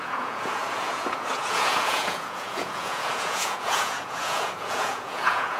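Indoor batting-practice ambience: a continuous rustling, scuffing background noise with one sharp knock about five and a half seconds in.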